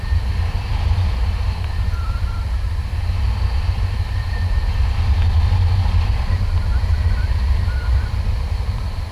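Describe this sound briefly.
Wind buffeting an action camera's microphone in paraglider flight: a steady, deep rumble of wind noise with small swells in strength.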